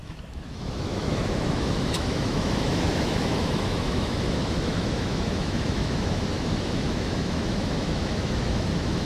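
Steady, even rushing noise, like running water or wind, coming in loud about half a second in and holding unchanged.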